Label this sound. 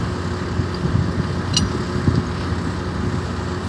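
engine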